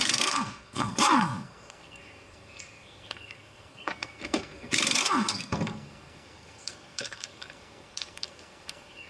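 Impact wrench with a 19 mm socket hammering wheel lug nuts loose in three short bursts, each winding down with a falling whine. Small metallic clicks follow as the loose lug nuts are set down on concrete.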